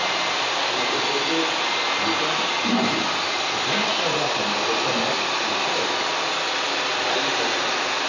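Scale RC hydraulic excavator (a Komatsu PC290 LC model) running with a steady whirring hiss from its hydraulic pump as it digs and swings its bucket. There is a brief louder knock about three seconds in.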